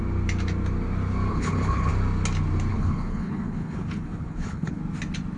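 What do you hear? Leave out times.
Scattered sharp metallic clicks of a T-handle socket wrench working on the cylinder-head nuts of a Bajaj Maxima Z engine.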